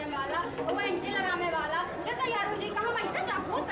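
Speech only: several voices talking over each other.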